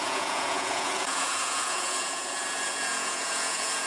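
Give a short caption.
Electric woodworking power tool running continuously while cutting or machining wood, a steady motor hum under the hiss of the cut.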